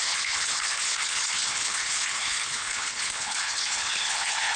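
Audience and band applauding: a dense, steady patter of hand clapping.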